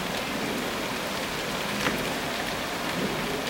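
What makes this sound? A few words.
rain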